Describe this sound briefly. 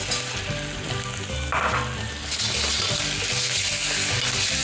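Shrimp, onion and garlic frying in olive oil in a stainless steel saucepan on high heat.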